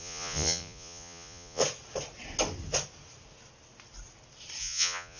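A picture book being handled: a few faint taps and knocks on the book, then a soft paper rustle near the end as a hand takes the page to turn it.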